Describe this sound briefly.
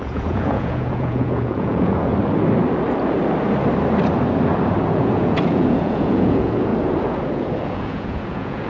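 Strong wind buffeting the microphone over a plow truck's engine running, the engine faintly rising and falling underneath.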